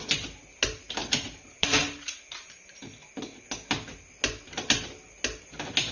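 Hand pop-rivet gun being squeezed repeatedly to rivet the aluminium corner fittings of a flight case: a string of sharp metallic clicks, one or two a second, with louder snaps about one and a half seconds in and near the end.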